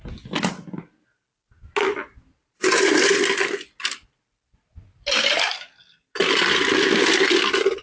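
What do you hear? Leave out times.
Ice cubes being scooped with a metal ice scoop and tipped into a glass: repeated bursts of clattering ice.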